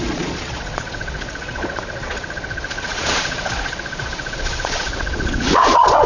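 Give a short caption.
Climbing vines being pulled by hand off a large tree trunk: rustling leaves and crackling, snapping stems.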